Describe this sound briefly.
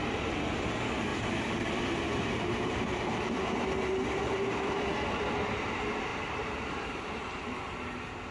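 Jakarta KRL Commuter Line electric multiple-unit train moving along the platform.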